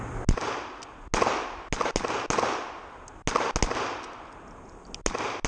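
Revolver shots on a field-shooting range: about ten sharp cracks at irregular spacing, each with a trailing echo, from the shooter's Colt Python and other revolvers on the firing line during a timed string of fire.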